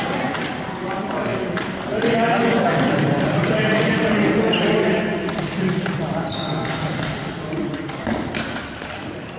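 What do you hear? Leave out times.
Echoing sports hall with background voices and scattered clicks and taps of floorball sticks striking the hollow plastic ball and the ball hitting the floor, with a sharper knock late on.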